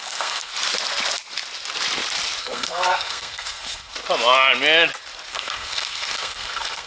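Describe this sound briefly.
Dry dead wood cracking and crackling in irregular short snaps, with boots crunching in snow, as a dead tree is wrestled down by hand.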